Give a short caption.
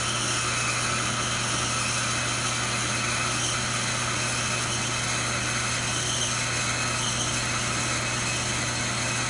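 Logan 10-inch lathe running steadily while a tool turns a brass bar.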